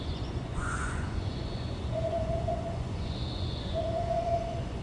Soundscapes > Urban
An "Ambient Field Recording" very early in the morning. France in Alsace in Saint-Hippolyte. The recording was made on the balcony of the hotel room. Natural sounds and the life of the place can be heard. Occasionally, cars, motorcycles, or trucks can be heard delivering something or passing by. Overall, however, it is a quiet recording. At times, a light wind can be heard. Rode Wireless Go II Stereo Recording, two Omni Wireless Go set 50cm apart on the balcony.
ambience, morning, field-recording, general-noise, nature, ambiance, hum, city, town, alsace, soundscape, atmosphere, birds, urban, car, bird, balcony, rural, france, hotel, background-sound, ambient